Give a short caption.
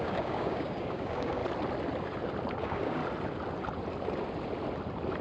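Shallow sea water washing and lapping around rocks in a steady, unbroken wash.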